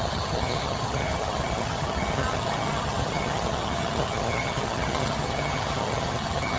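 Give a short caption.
Outdoor ambience of insects calling.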